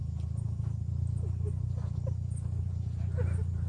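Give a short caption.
Engine of a half-cut car (the front half of a car driven on its own) running steadily as it creeps along.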